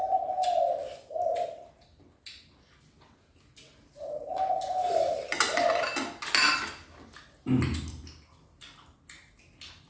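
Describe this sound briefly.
Spoons and chopsticks clicking and clinking against ceramic bowls during a meal.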